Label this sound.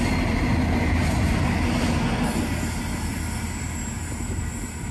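freight train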